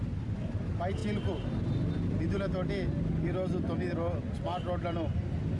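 A man speaking in a continuous address, with a steady low rumble underneath.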